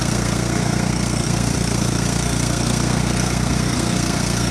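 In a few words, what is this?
lawn tractor engine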